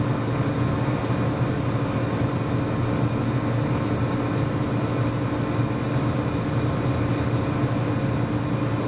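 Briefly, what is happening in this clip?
Heller LFS 240 CNC plano milling machine running under power: a steady mechanical hum with several steady whining tones layered over it.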